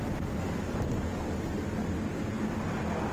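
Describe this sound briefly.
Electric inflation blower running steadily to keep an inflatable bouncy castle up: a continuous low drone with a steady hum.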